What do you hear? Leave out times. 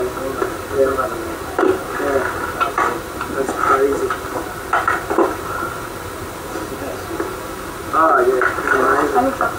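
Muffled man's speech from a VHS tape, played back through a TV speaker and sounding thin and boxy.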